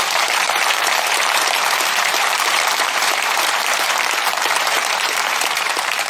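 A large audience applauding: many hands clapping at once, starting the moment the speech breaks off, holding steady and tailing off near the end.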